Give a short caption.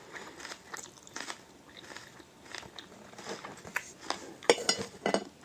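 Close-up biting and chewing of grilled wild onion leeks: soft crunches and scattered small crackling clicks.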